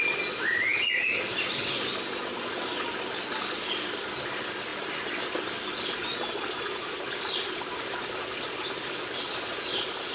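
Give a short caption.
European goldfinches twittering.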